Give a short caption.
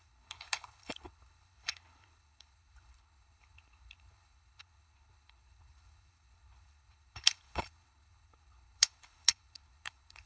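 Hard plastic clicks and snaps from a Transformers Siege Chromia action figure being twisted and folded through its transformation: irregular, scattered clicks, with a few much sharper snaps.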